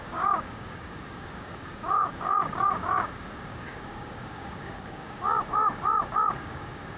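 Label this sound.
crow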